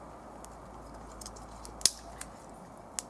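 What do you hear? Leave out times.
Kindling sticks snapping and clattering as they are handled and laid onto a small, newly lit campfire. The sharp snaps come one at a time.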